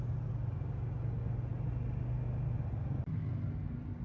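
A car driving: a steady low engine and road hum, with a brief dip about three seconds in.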